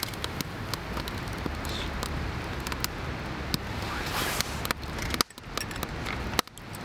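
Wood fire crackling in a stone fire pit, with many sharp irregular pops over a steady low rumble.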